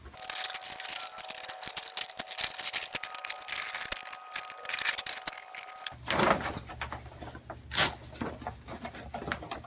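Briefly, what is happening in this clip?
Rustling and crinkling of a grow tent's fabric and reflective lining being handled during assembly, with scattered clicks.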